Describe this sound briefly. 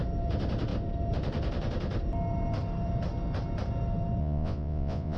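Rifle fire from inside an Mi-8 helicopter's cabin.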